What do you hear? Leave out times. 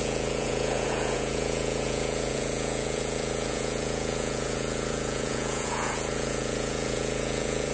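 Honda-powered Simpson MegaShot gas pressure washer running steadily, with the hiss of its green-tip spray blasting water across wooden deck steps.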